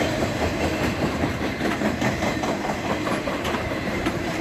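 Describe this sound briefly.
Loaded railroad flatcars rolling past close by: a steady rumble of steel wheels on rail with rapid clicking as the wheels pass over the rail joints.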